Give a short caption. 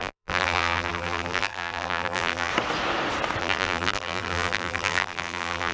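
Hockey rink game sound: skates scraping on the ice and sharp clacks of sticks and puck over a steady arena wash.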